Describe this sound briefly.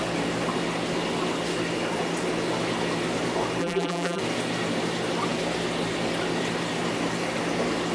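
Aquarium water moving steadily over a low, even hum: a tank filter running.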